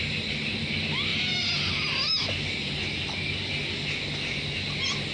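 A kitten gives one drawn-out angry meow, about a second long, rising and then falling in pitch and ending in a short sharp cry. Crickets chirp steadily behind it.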